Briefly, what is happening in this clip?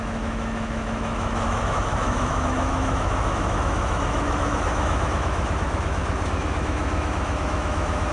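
HST Class 43 power car's diesel engine powering up from idle as the train pulls away.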